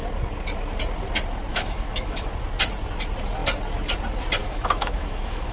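Steady low rumble with a run of about a dozen light, sharp clicks between about a half and four and a half seconds in, from hands handling a truck wheel hub bearing and tools while packing it with grease.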